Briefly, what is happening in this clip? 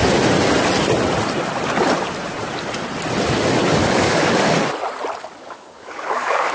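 Surf washing onto a shore in rising and falling surges.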